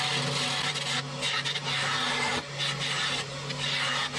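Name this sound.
wood lathe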